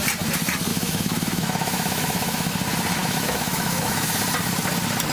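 Sizzling gravy on a large iron tawa, stirred and spread with a metal spatula that scrapes the pan now and then, over a steady low engine-like rumble with a fast pulse.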